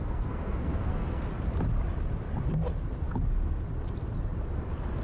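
Steady wind and water noise around a small kayak, with a few light clicks and knocks; the loudest knock comes about two and a half seconds in.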